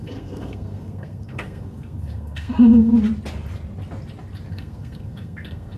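A cat lapping water from a bowl: a run of small, quick, wet clicks. About two and a half seconds in, a short voice sound, pitched like a low hum, is the loudest thing.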